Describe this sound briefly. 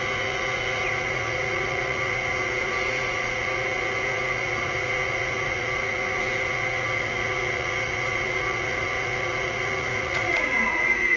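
Harig EZ Surf II CNC surface grinder running.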